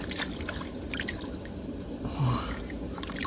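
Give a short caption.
Hands working wet mud in shallow water: squelching, dripping and small splashes with scattered short clicks.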